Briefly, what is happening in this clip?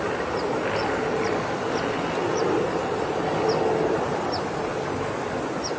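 Steady background rumble of distant traffic.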